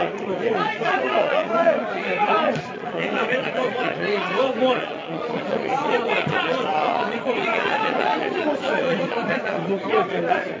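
Spectators chatting in several overlapping voices, a steady hubbub of conversation with no single voice standing out.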